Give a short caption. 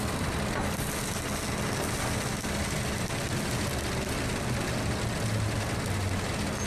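Steady hiss and hum of a flat-top griddle cooking station.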